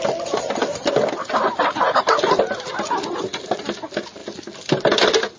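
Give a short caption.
A flock of domestic chickens, hens and roosters, clucking continuously as they peck at food.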